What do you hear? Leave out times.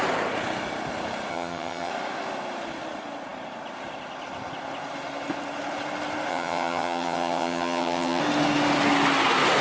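Road traffic creeping past close by: a diesel truck's engine and tyres rolling slowly by.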